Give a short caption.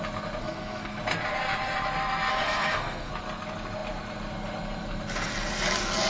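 Metal machinery humming steadily, a drone with a few held tones over a mechanical whirring noise.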